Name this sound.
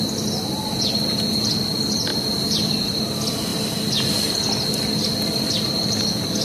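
insects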